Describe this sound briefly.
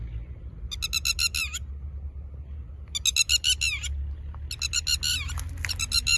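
Red-wattled lapwing calling over and over.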